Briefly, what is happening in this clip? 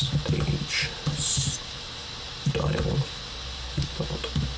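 Typing on a laptop keyboard: several quick runs of key clicks with short pauses between them.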